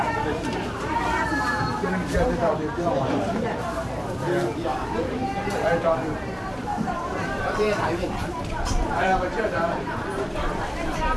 清水街, Tamsui Dist., New Taipei City - traditional market
Walking through the traditional market
Binaural recordings
Sony PCM D50 + Soundman OKM II